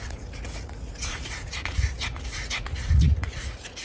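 Paper sticker sheets rustling and rubbing as the pages of a sticker book are leafed through, with a dull thump about three seconds in.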